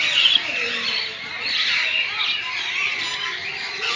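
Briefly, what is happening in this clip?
Many small birds chirping and twittering at once in an aviary.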